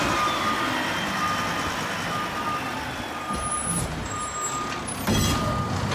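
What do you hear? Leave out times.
Mack LR garbage truck with a Curotto-Can arm working: diesel engine running with banging and clatter from the arm and cart.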